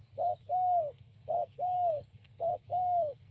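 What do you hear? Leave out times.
Spotted dove cooing.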